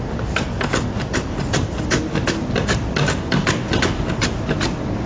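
Sweet potato being sliced on a mandoline: a steady run of sharp clicks, about three a second, as it is stroked across the blade.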